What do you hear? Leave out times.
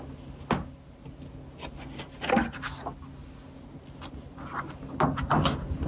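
Paper cards and clear plastic packaging being handled: scattered light taps and clicks with short rustles of paper and plastic, over a faint low hum.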